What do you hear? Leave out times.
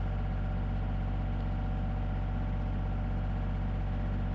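Kioti 3510 compact tractor's diesel engine running steadily, driving the hydraulic pump of a three-point-hitch log splitter.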